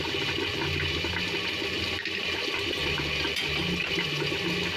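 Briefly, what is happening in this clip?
Pea and masala gravy simmering and bubbling in an aluminium pressure cooker, a steady watery sizzle.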